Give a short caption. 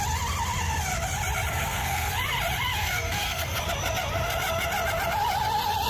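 Electric motor and gearbox of a radio-controlled scale pickup truck whining, rising and falling in pitch with the throttle as it drives through mud and water.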